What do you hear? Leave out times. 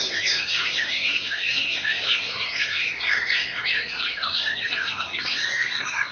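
White-rumped shama (murai batu) singing loudly and without pause: a dense, fast stream of varied whistles, rapid trills and harsh chattering notes.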